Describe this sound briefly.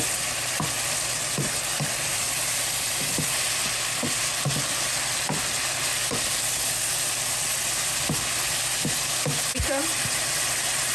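Beef liver chunks sizzling steadily in hot oil in a frying pan while a wooden spoon stirs them, knocking against the pan now and then.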